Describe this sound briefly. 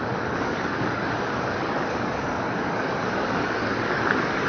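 Steady rush of running water from a waterfall stream, with a few sharp clicks.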